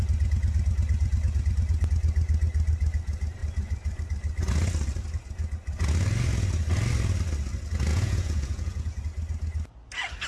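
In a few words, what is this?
motorcycle exhaust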